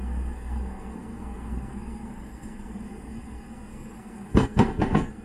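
Tofu and shrimp simmering in a nonstick wok on a gas stove, stirred with a silicone spatula, under a steady low hum and hiss. About four and a half seconds in come four quick, sharp knocks against the pan, the loudest sounds.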